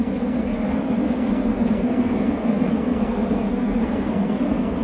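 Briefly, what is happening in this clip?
Running noise inside a Nagoya Municipal Subway Higashiyama Line 5050-series car: a steady, dense rumble of wheels and motors.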